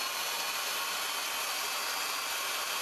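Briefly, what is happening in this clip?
Electric drill turning a cutter through a jig to bore out the intermediate servo bore of a Ford 5R55S transmission case for a sleeve.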